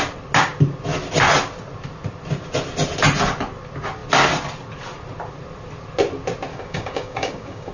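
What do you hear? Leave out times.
Kitchen knife chopping a carrot on a plastic chopping board.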